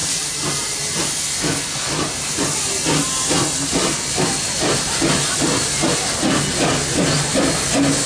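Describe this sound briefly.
BB18¼ class 4-6-2 steam locomotive working a train.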